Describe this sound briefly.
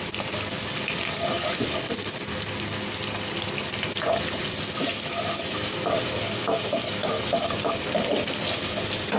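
Chopped onion frying in hot ghee and oil with whole spices, a steady sizzle.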